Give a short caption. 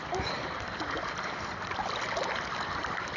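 Fast-flowing water of a small river rapid gurgling and splashing right at the surface, with many small splashes and droplet ticks.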